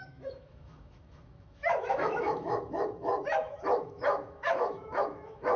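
A dog barking rapidly and repeatedly, about three barks a second, starting about two seconds in.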